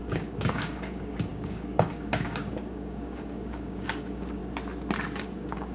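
Metal fork clicking and scraping against a plastic bowl while tossing zucchini slices in beaten egg: irregular light clicks, the sharpest about two seconds in.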